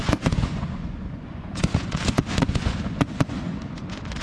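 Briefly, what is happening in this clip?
Fireworks display: aerial shells bursting in quick volleys.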